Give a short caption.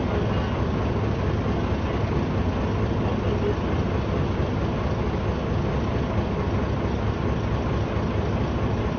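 A boat engine running steadily and loudly, heard from on board the moving tour boat.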